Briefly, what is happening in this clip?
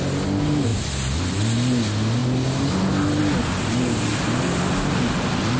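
Sea-Doo GTR jet ski's engine revving up and down as the craft rides over small waves.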